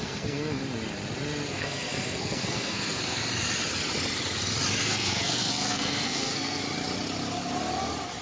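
Road traffic going by: cars and small motorcycles passing close, loudest around the middle as the motorcycles go past, then easing off.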